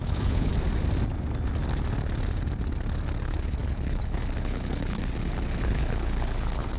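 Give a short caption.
Racing kart engine running hard at speed, heard close up and loud from a camera mounted on the kart. The note changes briefly a few times along the lap.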